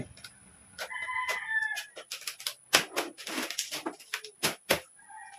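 Metal poles and plastic shelf panels of a shoe rack clicking and knocking as it is assembled, a quick string of sharp knocks in the second half. About a second in, a bird calls once for about a second.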